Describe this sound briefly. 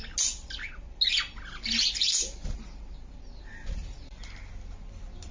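Budgerigars chirping: short, sharp, high calls in quick runs.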